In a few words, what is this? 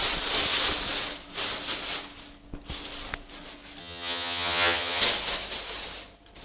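plastic bag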